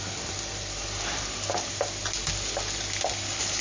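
Chopped garlic frying in a little olive oil in a nonstick pan: a soft, steady sizzle with scattered sharp pops and crackles, more of them from about a second in.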